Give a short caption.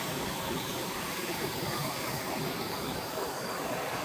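Handheld gas torch hissing steadily as its flame chars the surface of the wood.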